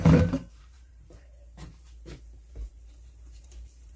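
A loud clunk of kitchenware set down on the countertop right at the start, followed by a few faint small knocks.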